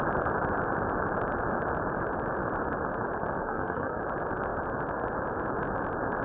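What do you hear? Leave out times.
Loud, steady rushing roar picked up by the microphone of an Estes Astrocam riding on a model rocket as it lifts off on a C6-5 motor and climbs: motor thrust and air rushing past the airframe.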